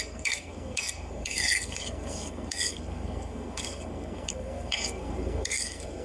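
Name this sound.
spoon and plate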